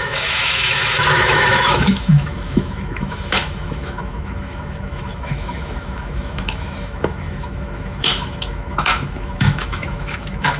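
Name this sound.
tap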